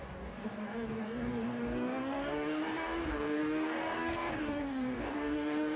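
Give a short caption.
Onboard sound of an Acura ARX-01 sports prototype's V8 racing engine at full throttle, its pitch climbing and dropping back at each upshift.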